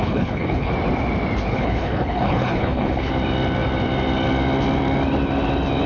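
Honda Beat scooter's single-cylinder engine running at a steady riding speed through an MP7 'hiung' aftermarket exhaust, a thin high whine riding over the engine note. The sound is not too noisy, close to stock.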